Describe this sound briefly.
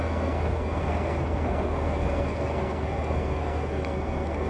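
Steady engine hum and tyre noise of a car driving on a wet road, heard inside the car's cabin.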